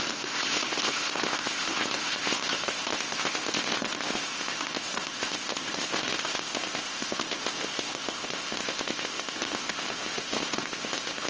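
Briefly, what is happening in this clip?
Steady rain, with many separate drops striking.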